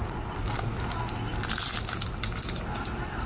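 Foil wrapper of a 2002 Pacific Adrenaline hockey card pack crinkling as it is handled, with a brief louder rustle about one and a half seconds in, then being torn open at the very end.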